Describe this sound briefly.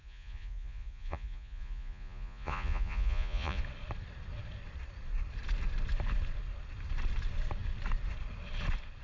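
Norco Shore 2 mountain bike riding fast down a dirt and loose-stone trail. The tyres crunch over gravel and the bike rattles and knocks over bumps, under a low buffeting rumble of wind on the chest-mounted camera's microphone.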